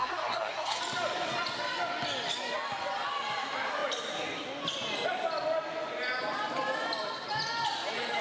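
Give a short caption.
Basketball dribbled on a hardwood gym floor, with sneakers squeaking and players and spectators calling out, echoing in the hall.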